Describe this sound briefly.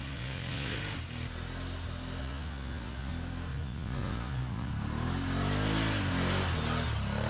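ATV engines revving hard and easing off again and again under load on a steep dirt climb.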